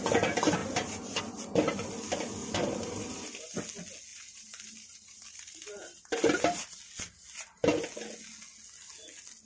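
Steel ladle scraping and tossing fried rice in a large iron wok, a rapid metallic clatter for about four seconds with a sizzling hiss under it. After that it goes quieter, with a few separate scrapes and knocks of the ladle on the pan.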